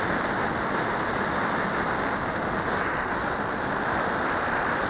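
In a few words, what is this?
RC plane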